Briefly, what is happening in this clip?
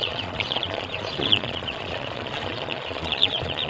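A flock of Muscovy ducklings peeping continuously, many short high calls overlapping into a steady chorus, with a few sharp clicks mixed in.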